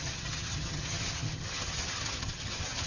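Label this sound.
static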